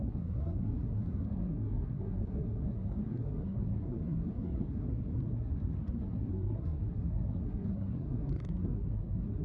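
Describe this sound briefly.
Loud, steady low rumble of a moving vehicle heard from inside its cabin, with a few faint clicks.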